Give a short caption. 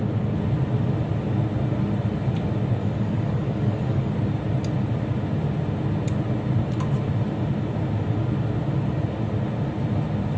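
Thick curry simmering in a stainless-steel pan: a steady bubbling hiss.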